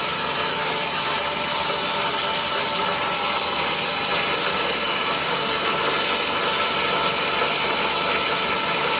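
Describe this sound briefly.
A 1250 mm cast stretch-film production line running: a steady mechanical hum with several steady whining tones over a noisy hiss, growing slightly louder as it goes on.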